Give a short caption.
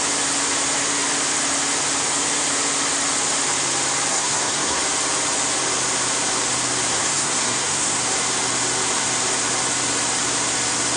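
Freshly rebuilt V-type engine running steadily on a test stand after its rebuild, loud and even.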